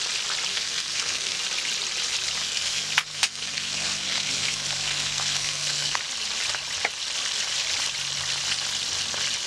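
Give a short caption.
Whole fish shallow-frying in hot oil in a frying pan, the oil sizzling and spattering steadily.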